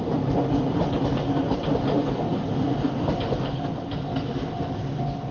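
A train passing close by over a level crossing, its wheels clattering over the rail joints with a steady rumble. A steady higher tone comes in near the end.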